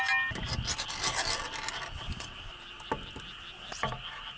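Chopsticks scraping scrambled egg out of a frying pan into a small metal bowl. It starts with a couple of ringing clinks on the bowl, then a rasping scrape for about a second and a half, then a few light knocks. A steady high chirring of insects runs behind it.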